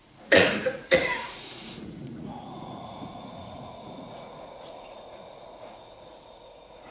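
A person coughing twice, about half a second apart, followed by faint steady background noise.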